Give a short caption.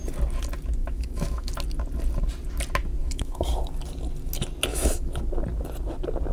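Close-miked chewing and biting of ketchup-topped poutine, with crunching and many short wet clicks. A fork scrapes and picks at the fries on the tray now and then, over a steady low hum.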